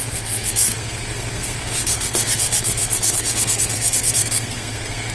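A 180/100-grit nail buffer rubbed quickly back and forth over gel nail tips, making quiet, scratchy rasping strokes, about five a second, in short runs with a brief pause about four and a half seconds in. The buffing roughs up the tip surface so the dip base will adhere.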